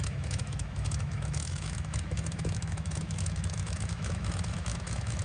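Rolls-Royce Griffon V12 aircraft engine of a modified pulling tractor idling, a steady deep rumble.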